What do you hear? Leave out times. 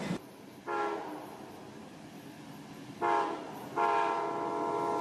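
Diesel locomotive multi-chime air horns sounding chords from approaching trains, in several loud blasts.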